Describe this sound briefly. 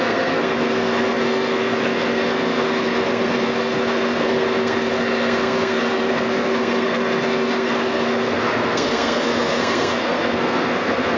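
Hobema paper-towel printing and folding machine running: a steady mechanical clatter with a constant hum.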